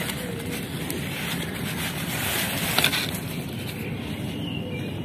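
Hands picking through loose potting soil and dry turmeric stalks: a low, even rustle and scrape, with one sharper knock about three seconds in.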